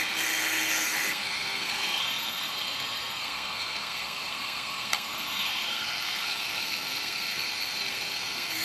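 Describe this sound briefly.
Makita DGA504 cordless angle grinder with a 115 mm stainless-steel cutting disc, running steadily while it sharpens a chainsaw chain's cutters tooth by tooth.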